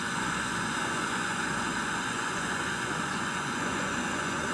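Gas brazing torch flame burning with a steady, even rushing hiss as it heats a refrigerator's capillary tube joint at the filter drier for brazing.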